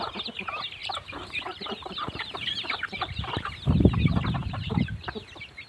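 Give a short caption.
Chickens clucking over a constant dense run of high chick peeping as a mixed flock feeds, with a few low bumps.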